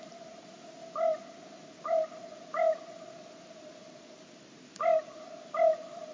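Thin, thawing lake ice flexing under a light breeze, giving six short pitched yelps at uneven intervals over a faint, steady ringing tone.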